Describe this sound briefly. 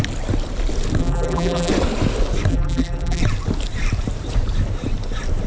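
Handling noise close to the microphone: rustling and many small knocks and clicks as the angler works the jigging rod and cranks a Shimano Sedona C5000 spinning reel.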